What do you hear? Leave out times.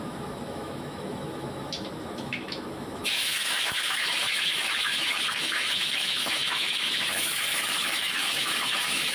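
Raw sea shrimp dropped into hot cooking oil in a wok and deep-frying.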